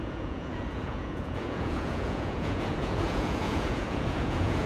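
R160B subway car running through a tunnel: a steady rumble of wheels on rail and car noise, growing a little louder about two seconds in.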